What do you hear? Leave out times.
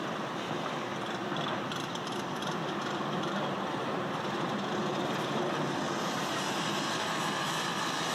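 Steady din of construction machinery, a small excavator and loader, working at a building site.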